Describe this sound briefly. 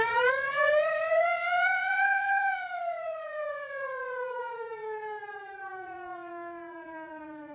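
Vixen Horns handheld hand-crank siren wailing.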